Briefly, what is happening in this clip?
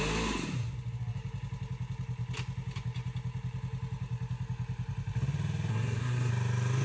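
Polaris RZR side-by-side's engine running under load as it crawls up a rock ledge.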